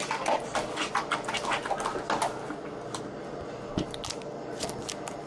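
Trading cards and their packaging being handled: a quick run of light crackles and clicks, then a few sharper separate clicks about four seconds in.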